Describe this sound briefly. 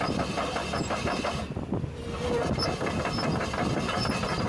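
Isuzu 6BG1T six-cylinder turbo diesel of a JCB JS220LC excavator idling steadily, with an even, rapid clatter.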